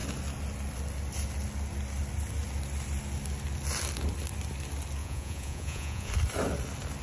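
Picanha steaks sizzling on a charcoal kettle grill over glowing coals, with a few sharp pops and crackles from the fire, over a steady low rumble.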